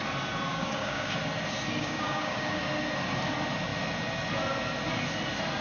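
SIKAMA Falcon 12 reflow furnace running at its 250°C test temperature: a steady fan and blower noise with a faint, even high whine.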